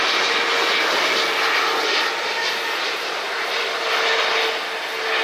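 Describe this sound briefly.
Jet engines of a Boeing 777-300ER on final approach, its twin GE90 turbofans at low thrust.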